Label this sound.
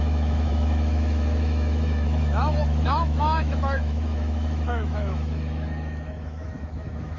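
tractor engine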